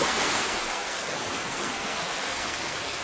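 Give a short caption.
Ocean waves breaking and washing up a shore.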